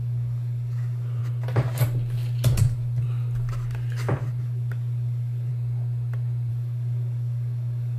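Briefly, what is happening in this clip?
Steady low electrical hum.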